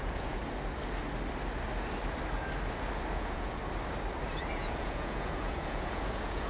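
Gulls calling over a steady loud rushing noise: one call near the middle, then a quick run of three or four calls near the end.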